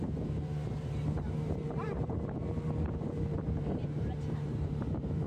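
Motorboat engine running steadily with the boat under way, its even drone joined by wind buffeting the microphone.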